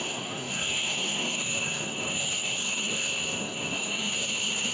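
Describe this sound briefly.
Compressed air hissing out through the pressure regulator of a Senco oil-free air compressor as its knob is turned counterclockwise to release the pressure.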